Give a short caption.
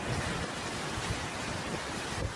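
Strong whirlwind gusts rushing and buffeting the microphone in a steady noise.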